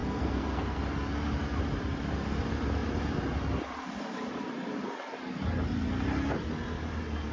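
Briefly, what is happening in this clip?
Off-road buggy engine running as it drives along a dirt trail, a steady hum over a heavy low rumble.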